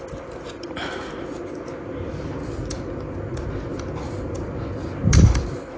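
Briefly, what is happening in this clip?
Fingers handling a MacBook Air's battery connector and board as it is pressed back into its socket: faint clicks and rubbing.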